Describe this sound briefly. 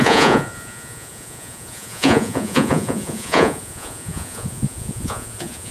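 Knocks and clunks of plywood stringers and bulkheads being shifted during a test fit, with a long metal level being set down across them.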